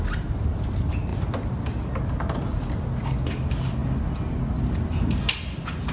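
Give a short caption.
Steel exhaust springs being hooked onto a go-kart's exhaust pipe and silencer cradle with a spring puller: scattered metal clicks and clinks.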